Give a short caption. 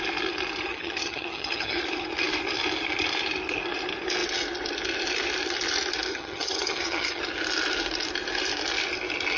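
Chulucanas cocoa beans rattling and scraping as the roaster's stirring arm sweeps them around the non-stick pan during a gentle roast: a steady, dense clatter of many small knocks.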